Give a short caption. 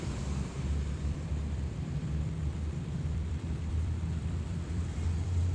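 Steady low rumble of road traffic on a wet road.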